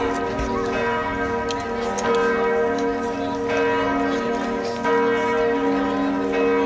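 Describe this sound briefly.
Church bells pealing, many bells struck over and over so that their tones overlap into a continuous ringing.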